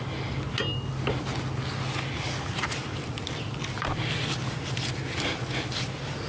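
Sharp clicks and light handling noise from a car seat being worked against a vehicle seat belt buckle: a loud click about half a second in with a brief ringing tone, a smaller one just after, and another loud click about four seconds in. A steady low hum runs underneath.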